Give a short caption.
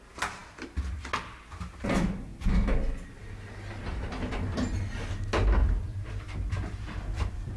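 Old elevator running: a steady low hum from the car and machinery, broken by a string of clicks and knocks from its door and mechanism.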